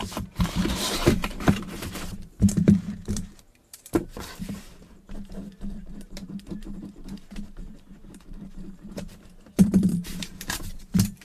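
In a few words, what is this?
plastic packaging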